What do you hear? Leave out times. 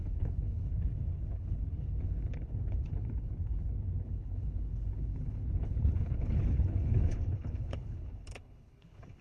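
Car driving, with a steady low road-and-engine rumble heard from inside the cabin.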